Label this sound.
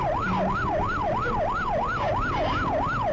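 police siren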